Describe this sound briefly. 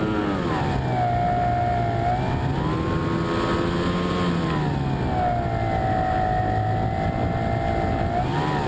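Radio-controlled scale de Havilland Tiger Moth model's motor and propeller, heard from on board, running steadily on part throttle through a landing approach.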